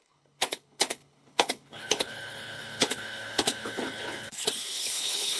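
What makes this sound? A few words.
nail gun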